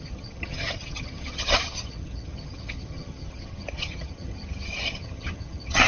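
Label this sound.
insect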